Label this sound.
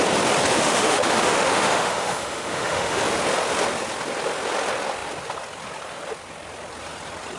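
waves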